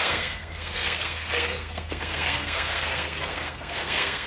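Tissue gift-wrap paper rustling and crinkling as it is unwrapped by hand, in several irregular swishes, the loudest at the start and another near the end.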